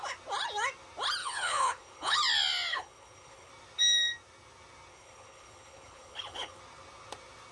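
Yellow-headed Amazon parrot calling: a quick run of squawky calls that swoop up and down in pitch, then a short, loud whistle held on one pitch about halfway through. One brief, faint call comes near the end.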